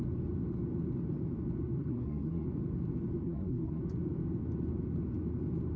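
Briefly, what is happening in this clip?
Steady cabin roar of a Boeing 737-800 in flight, from its CFM56-7B turbofan engines and the airflow over the fuselage, heard inside the passenger cabin during the climb after takeoff. A deep, even rumble with no change in pitch or level.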